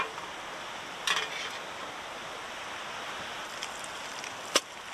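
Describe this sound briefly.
Steady rushing hiss with a few sharp clicks and clinks scattered through it.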